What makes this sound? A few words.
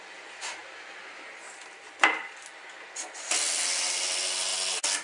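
cordless drill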